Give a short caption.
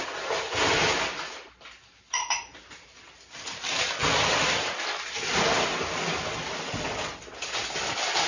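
Packing paper rustling and crinkling as glassware and china are unwrapped, with light clinks of glass and dishes being set down.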